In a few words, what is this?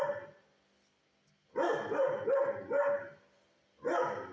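dog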